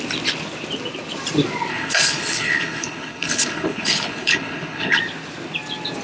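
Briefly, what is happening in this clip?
Open wood fire crackling under the spit, with scattered sharp pops.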